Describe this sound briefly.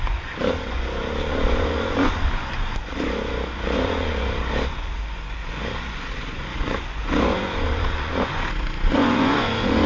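Off-road motorcycle engine heard from the rider's helmet, revving hard and easing off again and again as it is ridden over a dirt track, with gear changes and the throttle chopped for corners. A heavy low wind rumble on the microphone runs under it, with occasional knocks from bumps.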